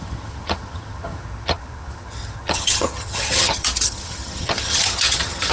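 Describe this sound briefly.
Irregular rustling and crinkling with small clicks, as something is handled, over a low steady room hum.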